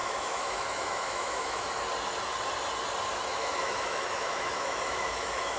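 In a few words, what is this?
hair dryer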